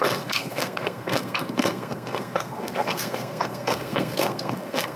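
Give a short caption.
Close-miked eating: two people chewing and crunching grilled pork belly in lettuce wraps with kimchi, full of wet mouth clicks and crisp crunches.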